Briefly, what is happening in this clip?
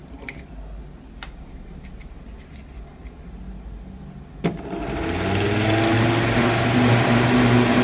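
Small battery-powered electric fan with a five-blade plastic rotor.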